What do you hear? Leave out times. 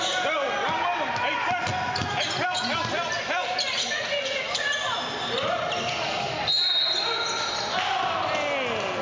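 Echoing gymnasium sound of a basketball game: a basketball bouncing on the hardwood court amid the voices of players and spectators.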